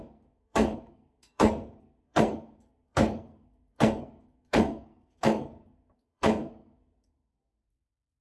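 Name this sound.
pistol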